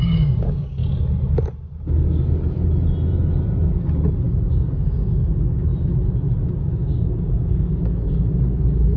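Steady low rumble of a car driving, engine and tyre noise heard from inside the cabin, with a brief drop-out about one and a half seconds in.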